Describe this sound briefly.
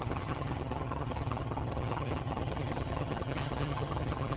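British Rail Class 205 'Thumper' diesel-electric multiple unit approaching and passing, the low beat of its English Electric four-cylinder diesel engine growing louder as it nears.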